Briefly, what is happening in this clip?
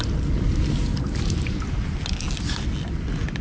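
Steady low wind rumble on the microphone.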